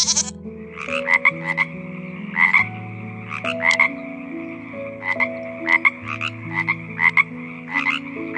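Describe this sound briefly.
Frog croaking.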